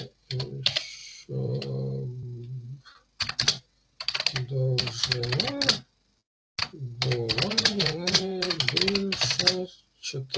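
Typing on a computer keyboard in quick runs of key clicks, with a voice speaking over it in stretches.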